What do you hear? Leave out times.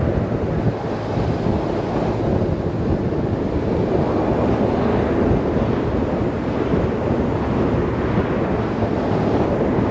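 BMW R 1150 RS boxer-twin engine running under way, under heavy wind rush on the microphone.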